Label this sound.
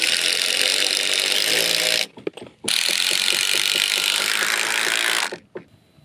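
cordless driver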